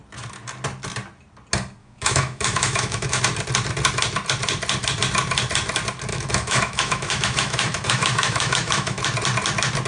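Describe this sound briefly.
Circa-1957 Olivetti Lettera 22 manual typewriter, freshly restored: scattered clicks as paper is wound into the platen.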